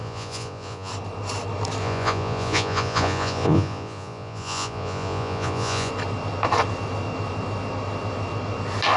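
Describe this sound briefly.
Small objects being handled and set down on a wooden tabletop: scattered clicks and knocks.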